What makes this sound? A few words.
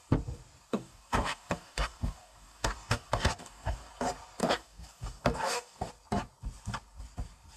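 kitchen utensil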